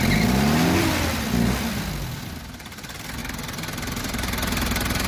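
Turbocharged Toyota B-type four-cylinder diesel engine revving up once at the start, then falling back and idling steadily with a diesel clatter. The seller calls the engine very healthy and its sound still very crisp.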